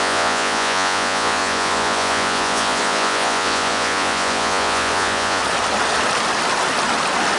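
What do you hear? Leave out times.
A river flowing: a steady, even rush of water.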